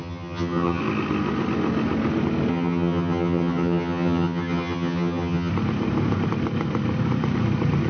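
Yamaha RX King 135 two-stroke single kick-started about half a second in, then idling steadily through a newly fitted, bored-out expansion-chamber exhaust.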